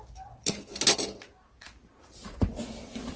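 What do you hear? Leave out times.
A plastic cat-food sack being shifted inside a cardboard box: a few knocks and rustles.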